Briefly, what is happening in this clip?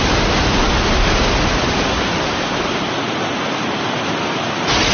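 Waterfall pouring down a rock face: a loud, steady rush of falling water.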